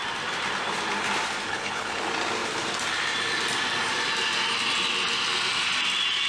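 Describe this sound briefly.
Sound decoder in an N gauge Class 321 electric multiple unit model playing the unit's electric traction sound as it is driven up to speed, over the faint running noise of the model's wheels on the track. The sound grows louder throughout.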